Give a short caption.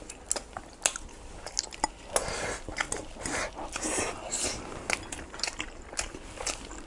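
Close-miked eating: wet, smacking bites and chewing of rice and saucy pork, with irregular clicks of chopsticks against glass bowls.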